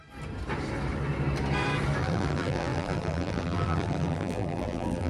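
Bolton 66 heritage tram running past with a steady low hum and rumble. A short pitched toot at the very start is cut off abruptly.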